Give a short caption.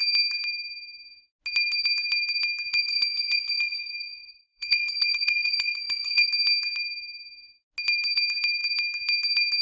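Hand bell shaken rapidly.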